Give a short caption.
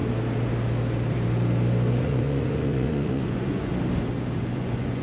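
Motorcycle engine under way.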